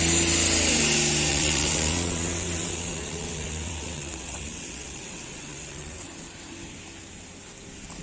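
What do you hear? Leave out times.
A motor vehicle driving past.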